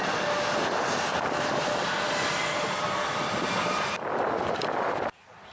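Steady vehicle noise inside a crowded airport apron shuttle bus, with a faint steady tone under it. It cuts off suddenly near the end.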